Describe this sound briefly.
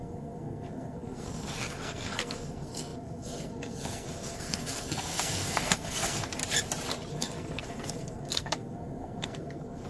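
Light rustling and scraping of paper food packaging while eating, over a steady low hum inside a car.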